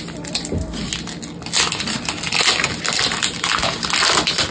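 Pokémon TCG booster pack's foil wrapper crinkling and tearing open by hand, in several short irregular bursts with the loudest near the end.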